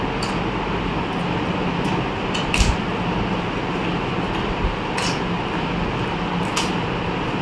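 Eating with the hands: a few short, sharp crisp snaps a second or two apart as food is torn and chewed, the loudest about two and a half seconds in, over a steady background hiss.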